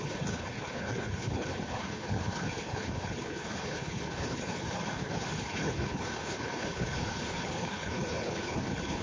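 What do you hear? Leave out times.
Express passenger train running at speed, heard from the open coach door: a loud, steady rush and rumble of wheels on rail.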